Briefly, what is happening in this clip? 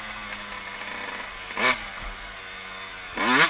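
Yamaha YZ125's two-stroke single-cylinder engine under way at low speed. The throttle is blipped repeatedly, each time the revs shooting up and dropping straight back, with lower running in between.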